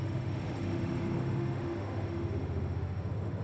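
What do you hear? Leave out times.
Metal lathe running, its cutting tool turning a metal part with a steady whine and several ringing tones.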